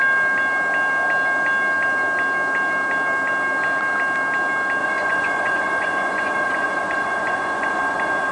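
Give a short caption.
Railroad grade-crossing warning bell ringing with an even, steady rhythm of strokes, sounding while a train approaches the crossing.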